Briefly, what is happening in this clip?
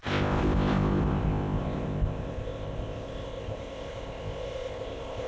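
A JR Freight EH500 electric locomotive approaches and passes close at speed, hauling a train of tank wagons.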